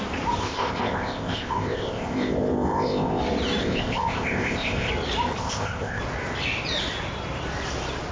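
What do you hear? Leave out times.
Birds chirping in short, scattered calls over low, steady background noise.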